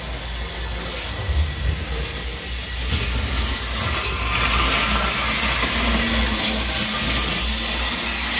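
Märklin model train running on its track: a steady whirring, hiss-like rolling noise that grows louder about three and a half to four and a half seconds in and then holds.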